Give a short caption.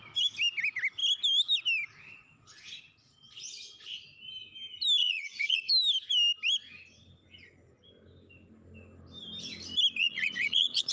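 Oriental magpie-robin singing loudly: bursts of varied, sliding whistled notes, repeated phrase after phrase with short pauses between them.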